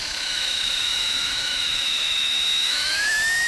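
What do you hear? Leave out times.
Hobbywing 2200kV sensored brushless motor and pinion/spur gearing of a Traxxas E-Revo 1/10 RC truck, whining steadily under throttle, heard from on board.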